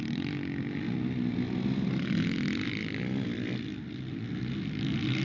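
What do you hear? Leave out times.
Engines of several racing quad bikes running hard on a dirt track, revving up and easing off in repeated surges.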